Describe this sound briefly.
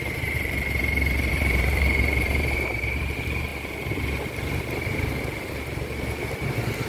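Road traffic: the engines and tyres of cars and motorbikes going by.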